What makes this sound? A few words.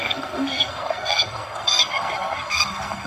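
plover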